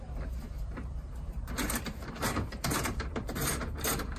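Ratchet wrench and socket clicking and knocking as bolts are worked loose from a van's seat-base battery cover, in short irregular bursts starting about one and a half seconds in.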